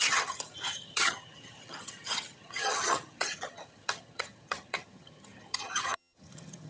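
Metal spatula scraping and stirring fish, tomato and onion in a kadai, in irregular strokes, as the lote fish is slowly fried and broken up into a crumbly mix. The sound cuts out for a moment about five and a half seconds in, then only a faint steady background remains.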